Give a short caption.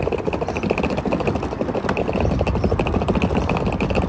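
Hard-shell suitcase's wheels rolling fast over brick paving, a dense, steady rattling clatter.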